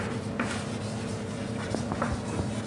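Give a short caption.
Writing on a board: faint, irregular taps and short scratches as the words and symbols go up, over a steady low room hum.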